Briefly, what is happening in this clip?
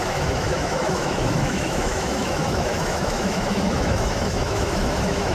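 A heritage train running at speed, heard from an open carriage window: a steady noise of wheels on rail and the diesel engines of Class 24 24081 and Class 26 5310 working at the head, with air rushing past.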